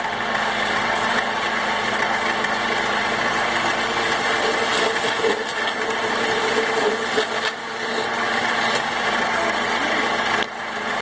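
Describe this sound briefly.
A homemade vertical bandsaw, rebuilt from a RipSaw portable bandsaw mill, running underpowered on a cordless tool battery of the wrong voltage. Its drive gear whines a little as a small piece of wood is fed into the blade.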